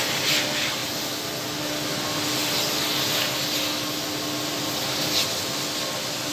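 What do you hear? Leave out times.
Woodmaster WM-1500-2CNC double-end CNC tenoning machine running.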